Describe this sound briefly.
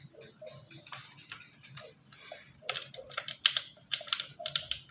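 Clicks, clinks and knocks of small metal and plastic parts being handled as a power sprayer's pump head is fitted back onto its engine.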